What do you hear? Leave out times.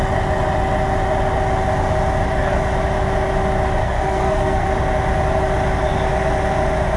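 Fire truck's engine running steadily, a low rumble with an even hum on top that does not change.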